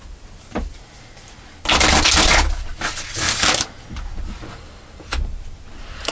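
Oracle cards shuffled by hand, a dense papery rustle starting about one and a half seconds in and lasting about two seconds, followed by light taps as a card is drawn and laid on a cloth-covered table.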